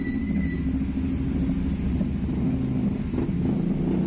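An engine running steadily with a loud, low drone. A thin high tone sounds over the first second.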